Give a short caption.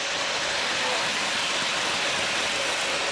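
Steady steam hiss from an O-gauge model steam locomotive's onboard sound system, played while the engine stands still between its crew-talk lines.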